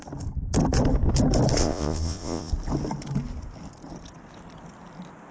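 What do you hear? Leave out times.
FPV quadcopter's motors spun up hard while caught in a pine tree, the propellers striking branches and needles with a rapid run of sharp clicks.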